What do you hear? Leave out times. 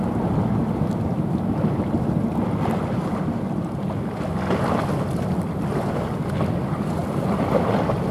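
Wind buffeting the microphone in irregular gusts over a steady low rumble, with choppy sea water.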